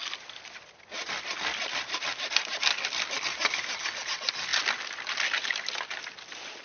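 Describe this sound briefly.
Dry leaf litter and cut branches rustling and crackling as they are stepped on and handled, in two long busy stretches, with about three sharp snaps of dry wood.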